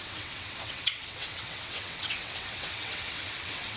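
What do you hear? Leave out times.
Close-miked eating sounds of people eating with their hands: scattered small clicks and smacks from chewing, lips and fingers in rice.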